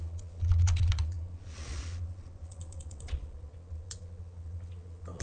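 Computer keyboard typing: short clusters of keystrokes with a few single clicks in between.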